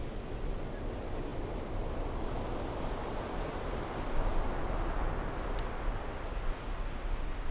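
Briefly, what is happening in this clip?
Ocean surf breaking and washing, a steady rushing noise, with wind rumbling on the microphone.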